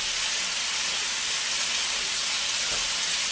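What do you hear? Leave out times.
Beef cubes sizzling in a frying pan, a steady hiss.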